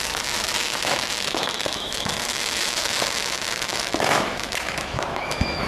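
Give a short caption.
Consumer fireworks going off: a dense, continuous string of sharp pops and crackles, with a few short whistles in between.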